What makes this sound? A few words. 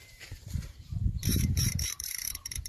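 fishing reel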